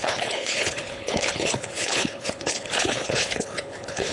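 Trading-card pack wrapper crinkling and rustling in irregular crackles as it is cut open with a hobby knife and handled.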